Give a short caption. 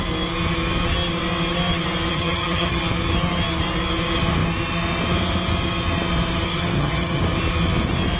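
DJI Phantom quadcopter's motors and propellers whining steadily right beside the camera it carries, several tones wavering up and down in pitch as it hovers and manoeuvres, over a low rumble.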